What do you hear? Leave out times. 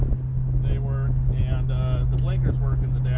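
1969 Dodge Dart GT convertible under way with the top down: a steady engine and road drone heard from inside the open cabin.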